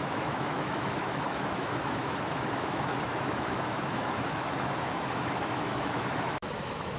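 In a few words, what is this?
rushing water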